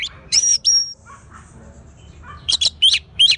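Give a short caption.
Orange-headed thrush singing loudly in repeated bursts of varied, high whistled phrases and fast rattling trills, with short pauses between them.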